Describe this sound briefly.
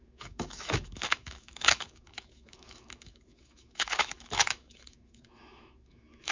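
Gan Pyraminx being turned fast in a speedsolve.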